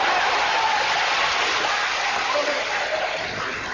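A large audience applauding and cheering, a dense wash of clapping with shouting voices in it that slowly eases off toward the end.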